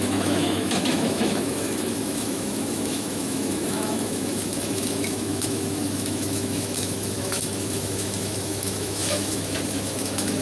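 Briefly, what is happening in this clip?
Chicken sizzling on a charcoal grill over a steady low mechanical hum, with a few knocks along the way.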